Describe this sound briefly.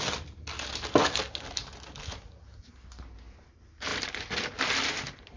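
Plastic packaging bag crinkling as it is pulled off a new printer, in three long bursts.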